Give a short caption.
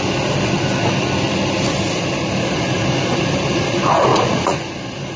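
Steady room hum like an air conditioner.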